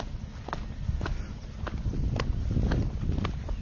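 Footsteps on bare rock and dry grass, sharp clicks at a walking pace of about two steps a second, over a low rumble.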